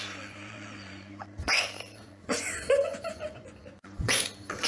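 A cat making a run of short, sharp sneeze-like bursts, five in all, the first about one and a half seconds in.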